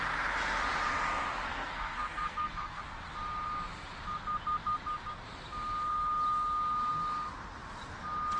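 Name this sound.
pipe locator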